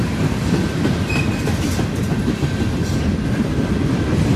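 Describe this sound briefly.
Freight cars of a mixed freight train rolling past: a steady rumble of steel wheels on the rails, with irregular clicks as wheels cross rail joints and a faint steady high whine.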